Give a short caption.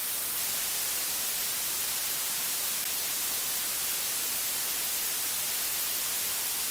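Loud, steady static hiss, brightest in the high end, filling the sound track in place of the recording's sound: a fault in the recording.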